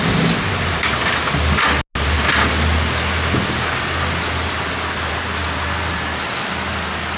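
Light rain falling on a corrugated metal roof: a steady hiss with a few sharp ticks, the loudest about two seconds in.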